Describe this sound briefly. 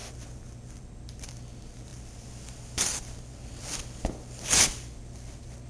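Adidas Ciero sneakers' rubber soles scuffing and shifting on a smooth concrete floor.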